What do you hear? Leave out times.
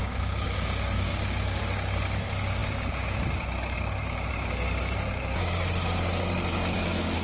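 Diesel engines of a JCB 3DX backhoe loader and farm tractors running steadily.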